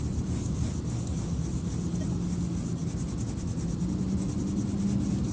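Toothbrush bristles scrubbing dirt off a small metal token, a quick run of soft, scratchy strokes.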